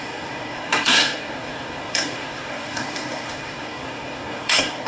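A few sharp plastic clicks and taps from a hand working the toy washing machine's controls: a loud double click about half a second in, another a second later, a few faint ticks, then one more click near the end. The motor is not yet running.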